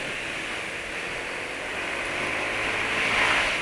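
Steady wind rush and road noise from riding a motor scooter in traffic, with a faint engine drone underneath. The noise swells slightly a little after three seconds in.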